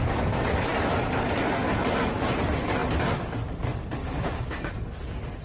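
Mahindra Bolero Camper pickup driving over a rough mountain road, a steady rumble with scattered rattling knocks. It grows somewhat quieter in the second half.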